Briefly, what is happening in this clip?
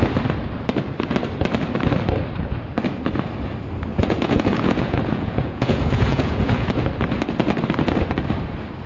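Aerial firework shells bursting in a continuous barrage of booms and crackles.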